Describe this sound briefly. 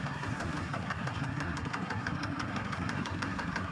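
HINOTA two-wheel walking tractor's single-cylinder diesel engine running steadily with a fast, even knocking beat.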